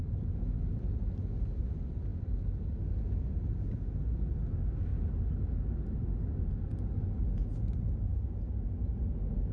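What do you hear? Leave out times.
Steady low rumble of a 1997 Subaru TS Type R cruising downhill at an even pace, engine and road noise heard from inside the cabin, with a faint even hum over it.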